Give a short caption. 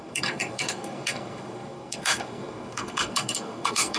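Removable metal nonstick plates of an electric waffle maker being unclipped and clipped into place: a string of sharp clicks and clacks.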